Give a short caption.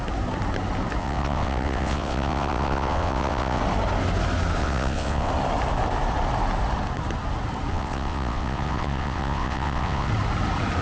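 Steady city road traffic: a low rumble of engines and tyres.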